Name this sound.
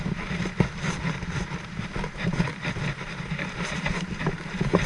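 wind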